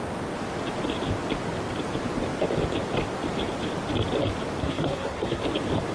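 Courting Gaurotes doris longhorn beetles moving on a flower head, heard very close up: a scattered run of small scratchy clicks and crackles, busiest in the middle, with a few soft thumps.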